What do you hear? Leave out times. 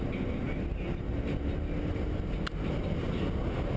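Stock exhaust of a Jeep Grand Cherokee WJ's 4.7-litre High Output V8, heard from inside the cabin as the engine pulls hard near 4000 rpm.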